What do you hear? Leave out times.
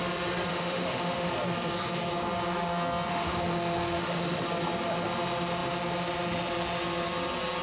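A steady hum of several held tones.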